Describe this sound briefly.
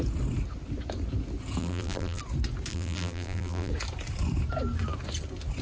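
Newborn Persian kittens suckling: faint, irregular wet smacking and clicking as they nurse.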